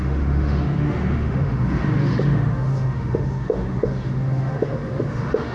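A steady low rumble, with several short, faint ticks from a marker writing numbers on a whiteboard.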